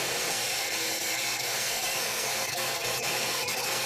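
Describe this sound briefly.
Wood miter chop saw fitted with a metal-cutting blade, running at full speed and cutting through rectangular steel tubing: a steady, loud grinding whine of blade on steel.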